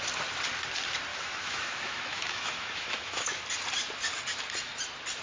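Dry leaves and twigs rustling and crackling in irregular clicks over a steady outdoor hiss.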